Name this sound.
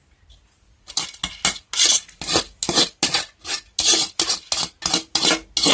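spoon scraping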